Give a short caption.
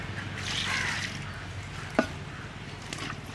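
Fish curry boiling in a large aluminium pot.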